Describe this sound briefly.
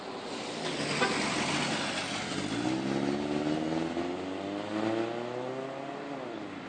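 Toyota Wish with an aftermarket three-pass rear exhaust section, medium-volume version, accelerating away.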